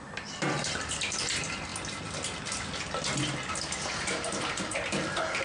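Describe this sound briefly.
Used engine oil pouring from a plastic jerrycan into a galvanised metal tank.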